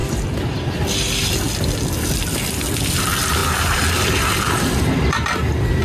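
Water pouring out and splashing as a solar water heater is drained, a rushing hiss that swells and then fades, with a couple of sharp clicks near the end.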